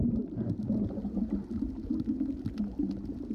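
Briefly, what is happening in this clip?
Underwater sound picked up by a snorkeler's camera.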